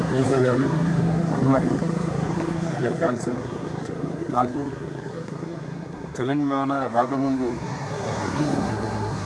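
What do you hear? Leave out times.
A man speaking into news microphones.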